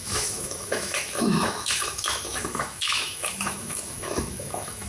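Close-up mouth sounds of someone eating fried plantain: faint chewing and lip smacks with scattered small clicks, the sharpest near the end.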